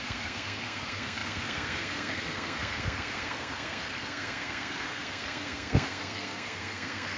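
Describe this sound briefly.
Model trains running on a model railway.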